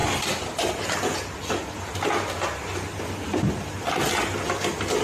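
Packaging being handled: a few scattered knocks and light scrapes as a white packing insert is lifted out of a tall cardboard box and hands reach back inside it.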